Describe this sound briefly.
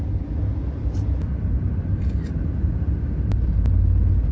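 Steady low road rumble inside a moving car's cabin at highway speed, with a few light clicks.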